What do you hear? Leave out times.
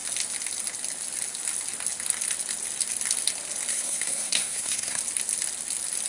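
Heavy rain falling onto standing muddy floodwater: a steady, dense hiss of drops splashing on the water surface, with many small individual patters.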